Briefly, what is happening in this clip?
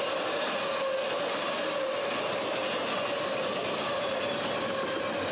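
Double-stack intermodal freight train rolling through a grade crossing: a loud, steady rumble and clatter of steel wheels on rail as the container cars pass, with a steady mid-pitched tone running under it.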